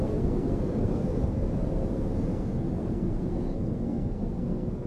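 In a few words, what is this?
rumble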